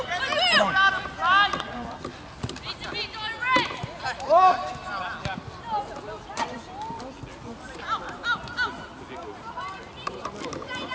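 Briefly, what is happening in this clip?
Shouts and calls of young footballers across a pitch, several voices overlapping, with occasional sharp knocks.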